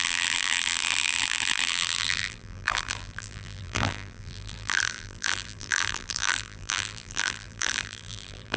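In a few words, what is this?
pepper mill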